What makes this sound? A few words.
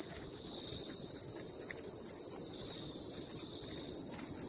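insects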